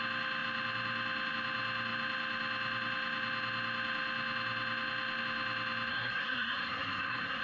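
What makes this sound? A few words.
underwater scooter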